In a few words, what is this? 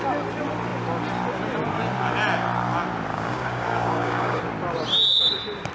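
whistle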